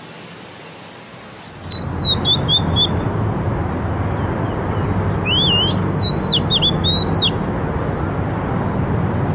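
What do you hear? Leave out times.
Birds chirping in four quick clusters of short, sharply rising and falling high notes over a steady rushing background noise.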